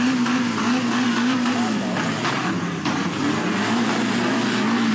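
A small off-road 4x4's engine working through deep mud, its revs wavering up and down repeatedly. The pitch sinks about two seconds in and rises again near the end.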